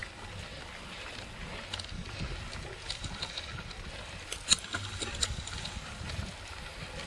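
Mountain bike ride over a rough, overgrown trail: an uneven low rumble of wind on the microphone and the bike jolting over the ground, with a few sharp ticks and rattles a little past halfway.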